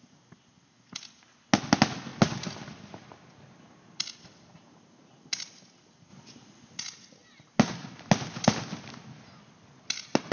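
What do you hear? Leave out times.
Distant aerial fireworks shells bursting.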